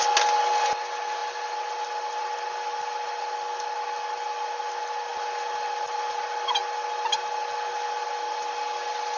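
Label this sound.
plastic wrap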